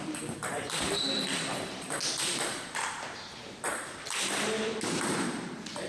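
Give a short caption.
Table tennis ball clicking off bats and the table: a few scattered sharp hits between points.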